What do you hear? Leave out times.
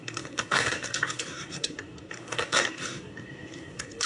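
Kitchen knife slicing red onion over a stainless steel plate: irregular crisp cuts and clicks of the blade, some against the plate.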